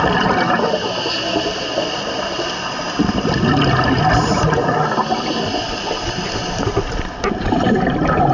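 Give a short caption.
Scuba diver's regulator breathing heard underwater.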